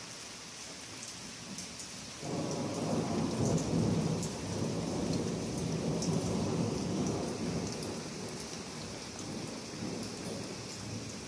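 Thunderstorm: steady heavy rain with scattered drips, and a roll of thunder that breaks in about two seconds in, is loudest a second or two later, and fades slowly over the following several seconds.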